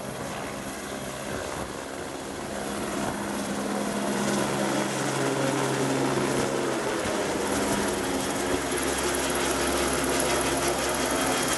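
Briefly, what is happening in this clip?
Airbus H125 (AS350 B3e Esquilo) helicopter, driven by its single Arriel 2D turboshaft, lifting off and climbing away: main-rotor blade chop over a steady high turbine whine.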